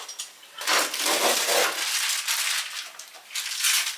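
Cardboard box and packaging handled during unpacking: a sharp knock about a second in, then cardboard rustling and scraping, with fainter rustles near the end.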